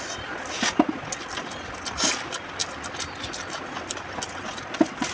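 Close-up eating sounds: fingers squishing and mixing rice on a steel plate, and wet chewing and lip smacks, as a string of soft, irregular clicks.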